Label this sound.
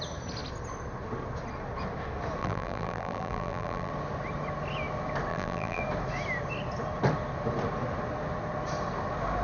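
garbage truck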